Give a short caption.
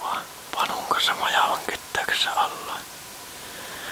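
Hushed whispered talk, breathy and broken into short phrases.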